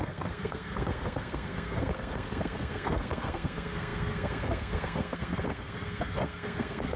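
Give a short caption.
Wind buffeting the microphone on the open deck of a moving passenger ferry, over the steady drone of the ferry's engines and rushing water.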